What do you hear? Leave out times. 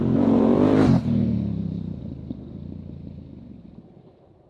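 Yamaha Ténéré 700 parallel-twin engine, on a build made louder, being ridden and revved on a dirt track, its note rising and falling.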